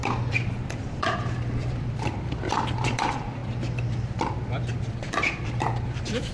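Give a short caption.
Pickleball rally: paddles striking the plastic ball in sharp pops at irregular intervals, with brief calls from the players between shots.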